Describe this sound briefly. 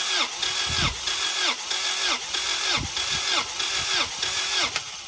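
Starter motor cranking a Honda H22 DOHC four-cylinder engine during a compression test on cylinder four, with the engine turning over without firing.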